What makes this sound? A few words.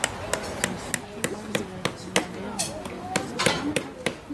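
hammer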